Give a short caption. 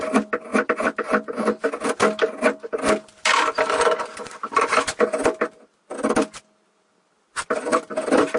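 A steel blade scraping and shaving bark off a wooden stick held in a vise: quick, rough scratching strokes with a ringing chatter from the blade.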